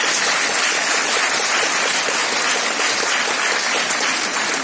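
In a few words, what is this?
audience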